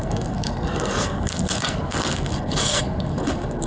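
Crunchy bites and chewing of a crusty toasted bread slice with a green topping, close to the microphone: a run of sharp crackling crunches, the sharpest a little under two seconds in.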